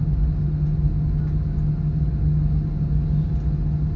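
Steady low rumble of an airliner cabin after landing: the jet engines and cabin air running as the plane taxis toward the gate, with a constant low hum.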